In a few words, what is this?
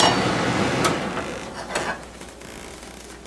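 frying oil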